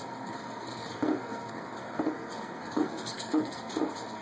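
Hobby RC servos of a small robotic arm buzzing in short bursts, five times in about three seconds, as the arm follows moves made in the computer.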